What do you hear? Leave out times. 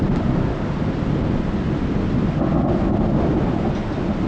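Rolling thunder from a night thunderstorm.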